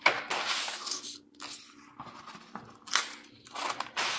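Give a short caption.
Paper pages of a spiral-bound book being turned by hand: a series of quick paper rustles, several page turns in a row.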